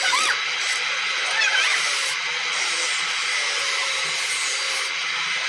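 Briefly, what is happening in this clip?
Electric angle grinder grinding steel.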